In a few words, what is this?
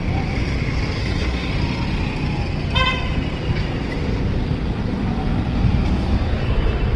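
traffic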